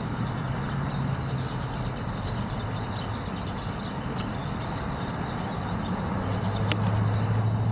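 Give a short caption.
A flock of finches twittering without a break, with a low steady hum underneath.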